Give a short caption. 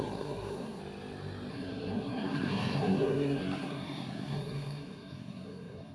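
Motor vehicles passing along a road.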